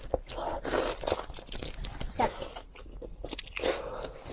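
Close-miked biting and chewing of a braised tripe bundle, with irregular crunching clicks and mouth noises.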